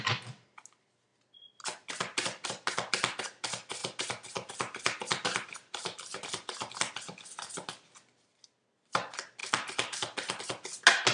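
Tarot cards being shuffled by hand: a rapid run of crisp papery clicks for several seconds, a brief pause, then a second, shorter bout of shuffling.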